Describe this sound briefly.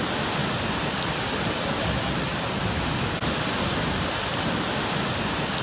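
Steady outdoor rushing noise of wind and churning water, with a low rumble that rises and falls throughout.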